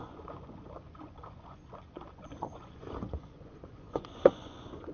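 Scattered light knocks, clicks and scrapes of fishing gear being handled in a small boat, with two sharper knocks about four seconds in.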